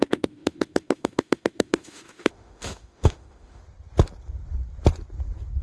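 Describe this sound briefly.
A hand striking an avalanche shovel blade laid on top of an isolated snow column, the tapping of an extended column test on the snowpack.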